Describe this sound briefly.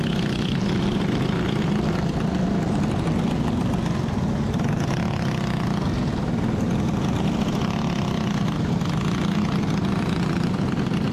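Onboard sound of a superstock racing kart's single-cylinder engine running hard and steadily around a dirt oval.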